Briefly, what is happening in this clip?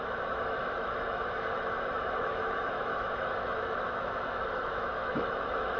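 CB radio in receive with no station coming through.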